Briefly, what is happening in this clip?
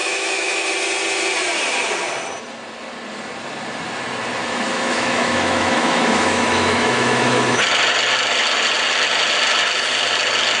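2001 Daewoo Puma 230MSB CNC lathe's motors and spindles running.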